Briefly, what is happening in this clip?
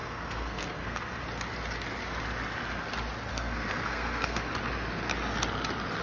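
Electric model train running along its track.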